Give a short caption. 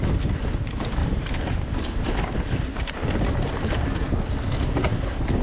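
Wind buffeting the microphone of a camera riding on a mountain bike moving along a trail, with frequent clicks and rattles from the bike jolting over bumps.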